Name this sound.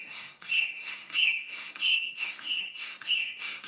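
air pump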